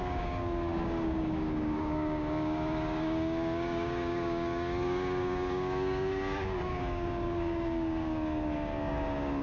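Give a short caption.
Dwarf race car's motorcycle-derived four-cylinder engine heard from inside the cockpit, its pitch rising and falling as the driver gets on and off the throttle around the oval.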